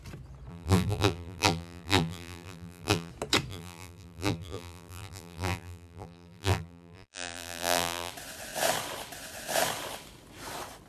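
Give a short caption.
Hands squeezing and kneading slime in a glass bowl.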